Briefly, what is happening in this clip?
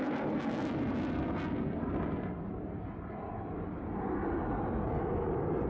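Mitsubishi F-2 fighter's single jet engine roaring loudly as the jet pulls a high-g turn during a display.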